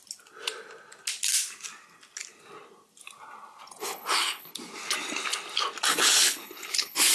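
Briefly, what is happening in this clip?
Close-miked eating.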